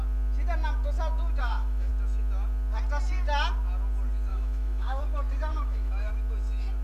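Steady electrical mains hum, with faint voices in short phrases over it several times.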